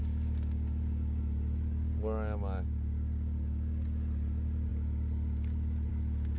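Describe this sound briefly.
Side-by-side UTV engine slowing.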